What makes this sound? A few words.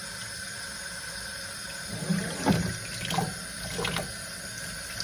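sink water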